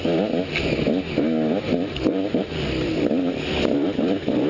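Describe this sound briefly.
Enduro dirt bike engine revving up and down without pause as it is ridden hard over rough trail, heard close from the rider's helmet camera, with occasional knocks and scrapes.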